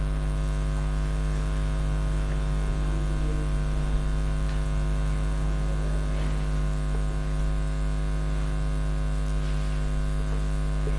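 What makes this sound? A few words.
mains hum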